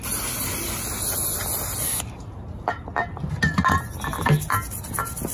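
Aerosol electrical contact cleaner spraying onto a circuit board in one hissing burst of about two seconds, followed by scattered clicks and short scrapes as a toothbrush works over the board.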